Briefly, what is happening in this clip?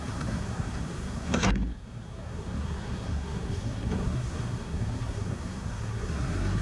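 Truck engine heard through a hood-mounted camera, running and pulling away as the truck drives off, its pitch rising and falling with the throttle.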